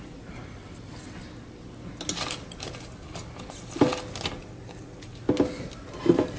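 A metal fork tapping and scraping against the air fryer basket while turning chicken wings: about five sharp clinks in the second half, several with a brief metallic ring.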